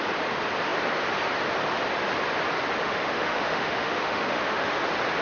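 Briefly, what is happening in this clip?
Steady, even rush of the Ryusei and Ginga waterfalls, water falling down cliff faces and cascading over rocks.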